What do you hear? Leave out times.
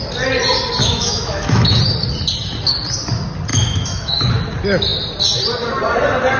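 Basketball game on a hardwood gym floor: the ball bouncing in repeated thuds, sneakers squeaking, and voices from players and spectators, all echoing in the large hall.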